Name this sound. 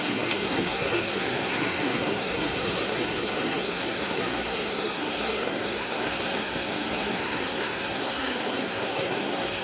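train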